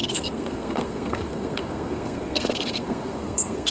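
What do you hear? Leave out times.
Silver gulls calling.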